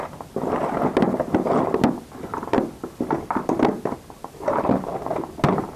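Pliers and wire cutters clacking against each other as they are handled and lifted from a pile on a workbench. They make an irregular run of sharp metal-and-plastic knocks.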